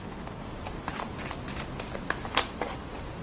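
A deck of tarot cards being shuffled and split by hand, heard as faint, scattered flicks and soft slides of card edges.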